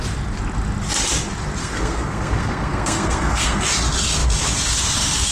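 Aerosol can of yellow marking paint spraying in short hissing bursts: one about a second in, then several close together over the last three seconds.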